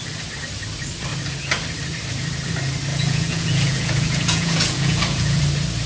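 A mongoose moving about in dry grass and bamboo litter: scattered light ticks and crackles, a few at a time, over a low hum that gets louder about halfway through.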